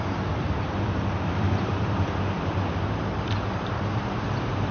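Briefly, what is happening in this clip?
Steady road traffic noise, with the low hum of vehicle engines running.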